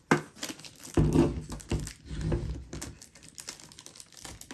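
Packaging crinkling and rustling, with handling clicks, as a Pokémon Eevee Collector's Chest tin is opened and its contents taken out. There is a sharp click just after the start, and a burst of heavier handling noise about a second in.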